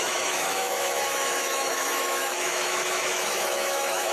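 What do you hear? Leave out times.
Abrasive chop saw running steadily, cutting metal exhaust pipe.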